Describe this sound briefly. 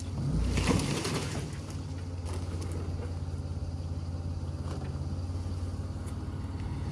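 An engine idling steadily under the whole scene.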